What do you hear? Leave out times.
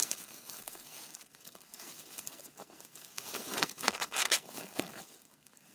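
Grass blades rustling and crackling against a phone's microphone as it is moved about and set down in tall grass.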